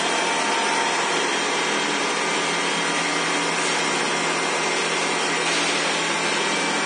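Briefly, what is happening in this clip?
Computerized quilting machine running as its needle head stitches a pattern into a wool quilt.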